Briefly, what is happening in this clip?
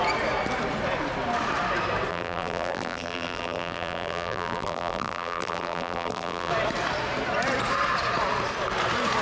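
Indistinct chatter of many voices in a large hall, with scattered sharp pops of pickleball paddles hitting balls and balls bouncing on hard courts.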